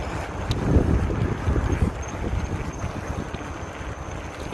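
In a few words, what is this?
wind noise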